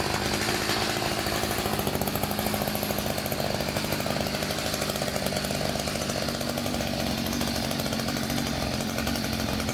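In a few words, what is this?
hedge trimmer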